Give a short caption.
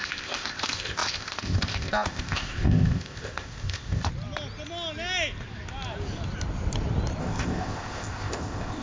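Footballers shouting short calls to each other on the pitch during play.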